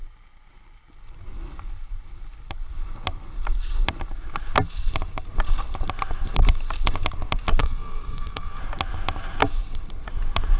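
Skis sliding through deep powder snow: a steady swishing hiss with a low rumble, starting about half a second in, broken by many sharp clicks and knocks.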